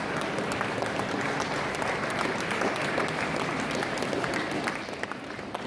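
Audience applauding, a dense patter of many hands clapping that dies down over the last couple of seconds.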